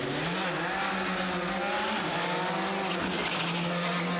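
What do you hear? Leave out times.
Rally cars at full throttle on a tarmac stage, one after another, each engine note climbing and dropping back at every gear change, with tyres squealing through the corners.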